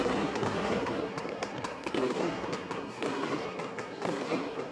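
Fireworks display going off: dense, continuous crackling and popping, with a few louder bangs spread through it.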